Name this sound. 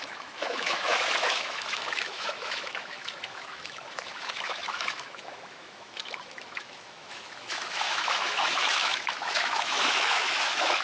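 water splashing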